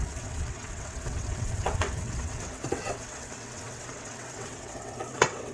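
Tomato rice sizzling in a skillet, its liquid cooked off, while a slotted spoon stirs and scrapes through it with a couple of light taps. About five seconds in comes one sharp clack as an enamel lid is set on the pan.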